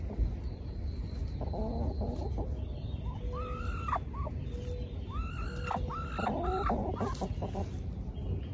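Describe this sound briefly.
Muscovy duck giving short, soft chirping calls in scattered groups.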